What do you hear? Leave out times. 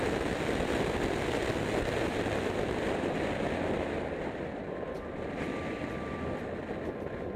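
Steady, loud road and wind noise of a moving car, picked up by a dashcam inside the car.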